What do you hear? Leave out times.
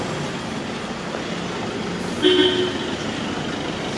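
Busy street traffic with cars passing and people talking.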